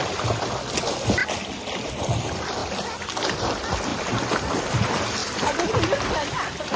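Pool water splashing and lapping as a swimmer swims front crawl close by, with irregular low thumps of water and wind buffeting the microphone.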